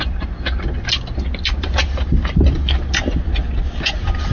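Plastic fork clicking and scraping against an opened metal tuna can: a scatter of small, sharp ticks, over a low steady hum.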